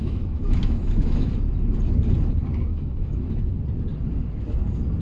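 Cabin noise inside a moving Laksana All New Legacy coach bus: a steady low rumble of engine and road, with light rattling and creaking from the body's fittings.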